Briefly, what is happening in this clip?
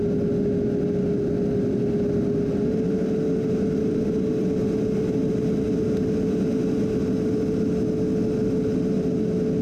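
Freewing A-10 RC jet's twin electric ducted fans running steadily in flight, a loud whine over heavy air rush, heard from the onboard cockpit camera.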